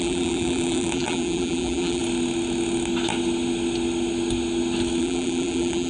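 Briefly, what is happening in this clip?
TIG torch tack-welding a stainless steel exhaust pipe: a steady arc hiss over a constant hum, with a few sharp clicks.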